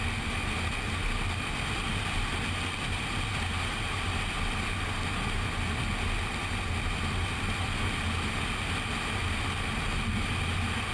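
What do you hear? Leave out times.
Ford Puma 1.7-litre car driving at a steady pace on a wet road, picked up by a camera mounted on the outside of the car: an even engine note mixed with tyre and wind noise.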